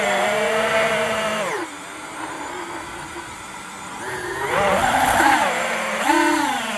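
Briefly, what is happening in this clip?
FPV drone's brushless electric motors and propellers whirring, the pitch shifting with the throttle.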